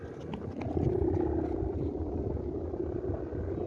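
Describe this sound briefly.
Wind buffeting the microphone in gusts, with a low droning rumble underneath.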